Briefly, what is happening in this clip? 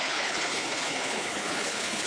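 Airbus A380 flying low overhead on its four jet engines.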